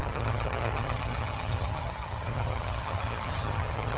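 A double-decker bus's engine running as the bus passes close by, a deep steady drone over the noise of road traffic that eases off near the end.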